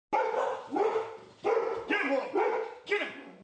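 A dog barking, about six barks roughly half a second apart.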